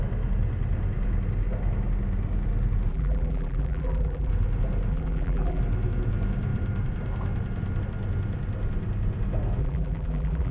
Musée d'Art Moderne et Contemporain, Strasbourg, Frankreich - Musée d'Art Moderne et Contemporain, Trames alternées
a work of kinetic art by Julio Le Parc, called Trames alternées. A polished dented metal disc kinked backwards along the middle line, rotating around an axis in a box with stripe patterns on its walls, creating changing patterns on the surface of the metal. Note the sound of the escalator in the background. Recorded with an Olympus LS 12 Recorder using the built-in microphones
France métropolitaine, France